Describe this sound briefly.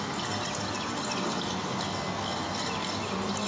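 Running water trickling and dripping steadily, with many small splashes.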